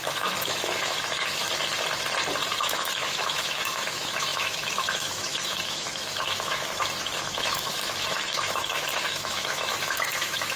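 Hot oil sizzling steadily with a dense crackle of small pops as garlic cloves fry along with curry leaves, ginger slices and whole spices.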